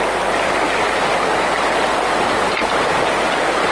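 River water rushing steadily over and around rocks in a rapid, with one short sharp click about three seconds in.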